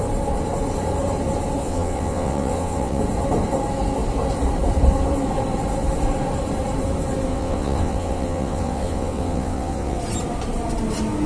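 Delhi Metro train running, heard from inside the carriage: a steady rumble of wheels on rail with a faint motor whine.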